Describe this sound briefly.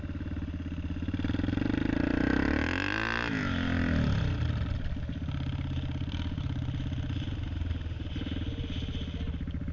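Dirt bike engine heard from a camera mounted on the moving bike, running under throttle with its note dropping and picking up again several times.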